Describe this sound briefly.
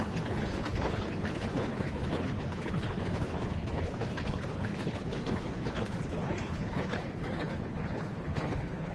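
Empty freight cars of a CSX train rolling past, their wheels clattering steadily on the rails.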